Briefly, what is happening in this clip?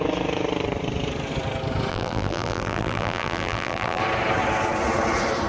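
An airplane passing low overhead.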